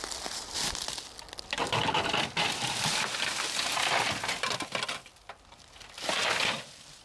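Dry leaf litter and twigs crunching and crackling close to the microphone, in a long stretch of bursts and then one short burst near the end, as the ground debris is stepped on and pushed through.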